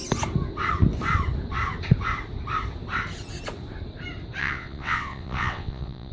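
An animal calling over and over, about two short calls a second, pausing briefly halfway and stopping about five and a half seconds in, with a few dull thumps beneath.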